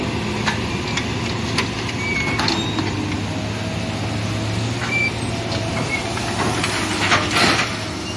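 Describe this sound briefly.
Heavy machine engine running steadily as a scrapyard grapple material handler carries an SUV.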